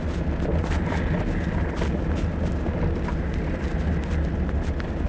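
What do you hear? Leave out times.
Inside a pickup truck's cabin driving on a gravel road: steady low engine and tyre rumble with scattered small clicks and rattles.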